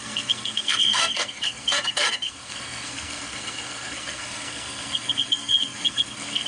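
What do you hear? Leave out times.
Ryobi 18-volt cordless drill with a quarter-inch bit drilling out aluminum rivets on a window regulator.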